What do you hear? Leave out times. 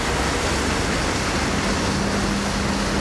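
Fast ferry's waterjet wash churning and rushing at the stern as the boat gets under way, over a low steady drone from its engines, with wind buffeting the microphone.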